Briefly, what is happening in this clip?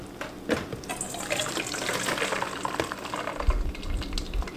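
Hot noodle-cooking water being poured off into a sink, the cooked Hakka noodles draining. A few short knocks come before the pour, and low thumps follow it.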